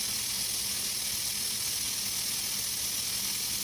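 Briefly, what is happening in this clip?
Handheld laser welder with double wire feed running a bead along a 6 mm stainless steel joint.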